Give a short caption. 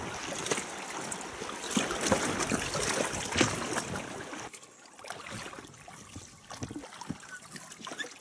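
River water splashing and lapping around a drifting boat, with scattered small knocks and clicks.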